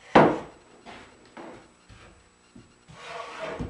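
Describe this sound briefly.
Wooden knocks and scrapes from handling a homemade MDF-and-plywood router planing sled as the router and its sliding carriage are lifted off and set aside.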